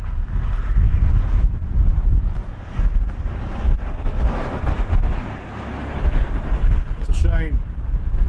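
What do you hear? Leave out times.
Wind buffeting the microphone in uneven gusts, a heavy low rumble that rises and falls.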